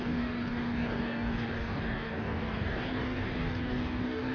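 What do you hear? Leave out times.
Aprilia Tuono V4 1100 motorcycle's V4 engine cruising at a steady speed under a constant rush of wind noise. The engine note holds one pitch with small dips.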